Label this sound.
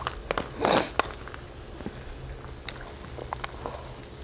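sizzling meat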